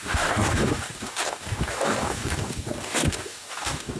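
Choppy sea water splashing and slapping against a small wooden outrigger boat and its bamboo outriggers in irregular surges, with several sharp slaps, and wind buffeting the microphone.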